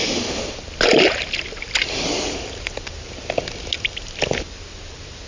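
A small largemouth bass dropped back into the water of an ice-fishing hole with a splash about half a second in, then rustling and a few light clicks as the fishing line is handled.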